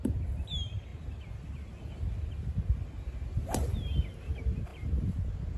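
A golf club striking a ball once, a sharp crack about three and a half seconds in, over a low wind rumble on the microphone. Short bird chirps come and go.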